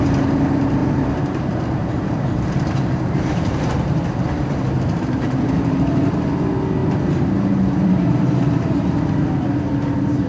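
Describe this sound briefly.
Mercedes-Benz Citaro G C2 articulated city bus's engine running with a steady low drone.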